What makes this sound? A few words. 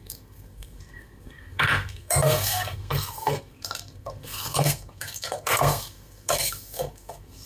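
spoon stirring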